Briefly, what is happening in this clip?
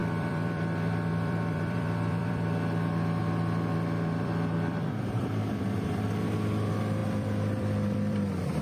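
Motor of a small wooden fishing boat running steadily at cruising speed, with the rush of the hull through the water.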